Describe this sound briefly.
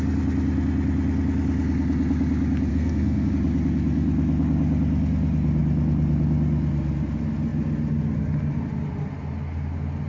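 5.7-litre Hemi V8 in a VW Beetle hot rod running at a steady, pulsing idle.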